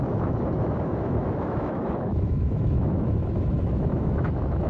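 Honda Activa scooter in motion on a paved road: steady wind buffeting the microphone over the scooter's running engine and tyre noise.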